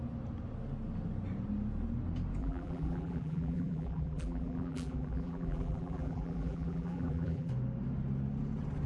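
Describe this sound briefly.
City bus engine heard from inside the cabin, idling steadily while stopped.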